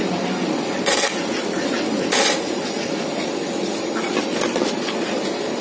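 Stick (arc) welder tack-welding a stainless-steel exhaust pipe: two short bursts of arc hiss, each about a quarter second, one about half a second in and one about two seconds in, then a few faint ticks.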